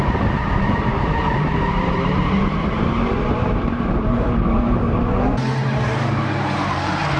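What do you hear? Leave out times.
Drift cars sliding through corners.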